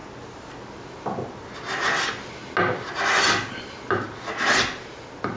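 A hand tool worked in slow, repeated strokes across oak: about five scraping strokes a second or so apart, several starting with a light knock as the tool meets the wood.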